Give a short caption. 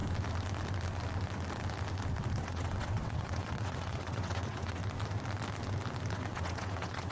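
Rain falling in large drops, a steady dense spatter of many small ticks.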